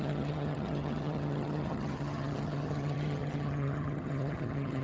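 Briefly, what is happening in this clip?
Grass racing kart's engine heard from on board at racing speed, its note rising and falling over and over as the throttle is opened and eased through the bends.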